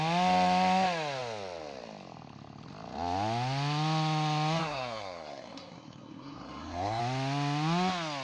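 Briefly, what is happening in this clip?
Gas chainsaw bucking a red oak log into blocks.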